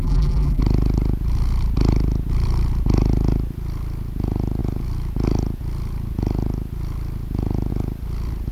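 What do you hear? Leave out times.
A cat purring, close and steady, the low purr swelling and easing with each breath.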